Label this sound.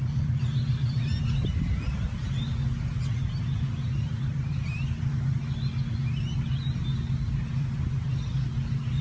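traffic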